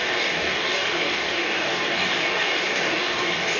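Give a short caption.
Film soundtrack of steam blasting from an industrial plant's ventilation shaft: a steady hiss of rushing steam with a faint steady hum beneath, played through a room's loudspeakers.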